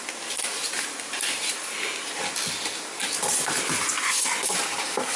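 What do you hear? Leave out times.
Heavy glossy pages of a printed instruction booklet being turned by hand.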